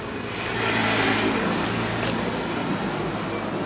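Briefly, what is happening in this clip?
A car driving past on the road.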